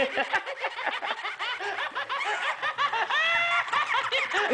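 Tickle Me Elmo plush toy laughing through its built-in speaker while it shakes and rolls on its side: a long, unbroken run of rapid, high-pitched giggling, with a drawn-out laugh note about three and a half seconds in.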